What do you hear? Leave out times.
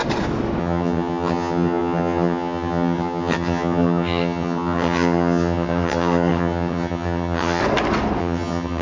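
Tennis ball being struck by racquets in a groundstroke rally inside an inflated tennis dome.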